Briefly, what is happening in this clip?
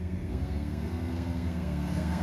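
Off-road vehicle's engine running steadily.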